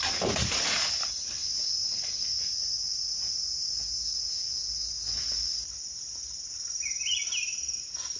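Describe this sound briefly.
Steady, high-pitched drone of an insect chorus.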